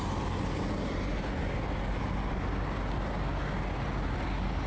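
Steady low rumble of idling diesel semi-trucks, loud and unbroken.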